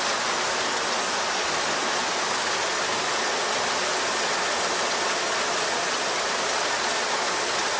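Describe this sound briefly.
Kubota ER470 four-row combine harvester running steadily while harvesting rice: a loud, even rushing noise with a faint steady hum underneath and no breaks.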